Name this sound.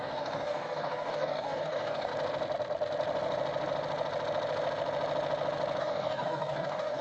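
sewing machine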